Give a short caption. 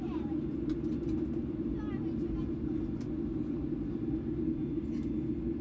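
Cabin noise inside a taxiing Boeing 737-800: a steady low drone from the engines at taxi power and the air conditioning, with passengers talking faintly in the background.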